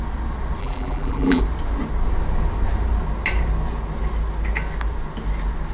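A plastic measuring spoon clicking a few times against a ceramic bowl as egg yolks are stirred, over a low steady background hum.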